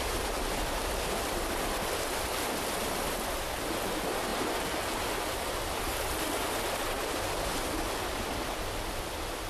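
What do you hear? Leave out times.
Small sea waves washing onto a beach: a steady hiss of surf that swells gently now and then.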